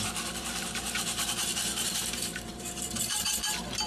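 Dry brown rice grains pouring from a stainless steel measuring cup onto food in a slow cooker crock, a fine steady patter. About three seconds in, a few sharper metallic clicks as the cup is shaken and tapped out.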